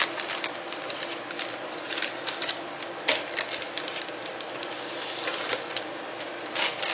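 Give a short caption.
A bare circuit board being handled in a clear plastic bag.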